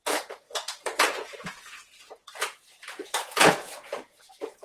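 Small cardboard blind boxes being torn open by hand, with irregular ripping and rustling of the packaging.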